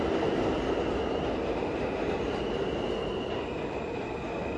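New York City subway train running along the platform of an underground station: a steady rumble of wheels on rails with a faint high whine above it.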